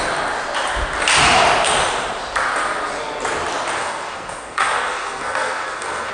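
Table tennis balls clicking off bats and tables in an echoing sports hall, scattered irregular strikes. The loudest is a sharp crack about a second in.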